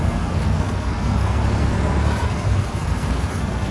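Steady low rumble of street traffic, with vehicle engines running.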